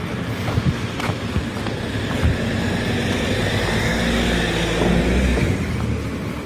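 A car passing by: its tyre and engine noise swells to a peak about four to five seconds in, then fades away.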